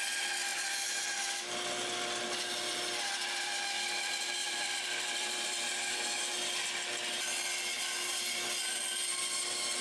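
Bandsaw running steadily as its blade cuts a curved outline through a thick red alder board.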